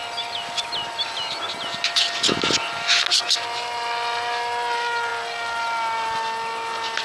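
RC airplane motor whining steadily in flight, its pitch drifting slowly. A cluster of sharp thumps comes about two to three seconds in, and another near the end.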